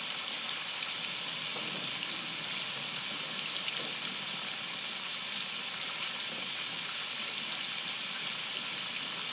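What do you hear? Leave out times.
Heavy rain falling steadily.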